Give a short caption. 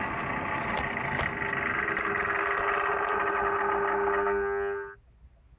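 OO gauge model train running into the station: a steady motor hum and wheel rumble on the track with a few sharp clicks, growing louder as it comes close.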